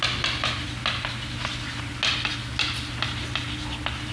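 Chalk tapping against a blackboard while writing: a string of light, irregular clicks over a steady low hum.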